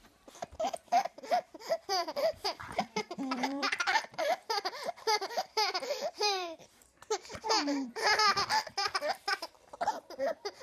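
A toddler laughing in a string of short, high-pitched bursts as a dog licks his face, with a brief pause about six and a half seconds in.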